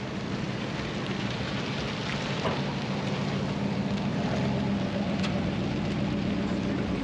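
A car engine running at low speed, a steady low hum that grows a little louder about halfway through, over a steady noisy rush.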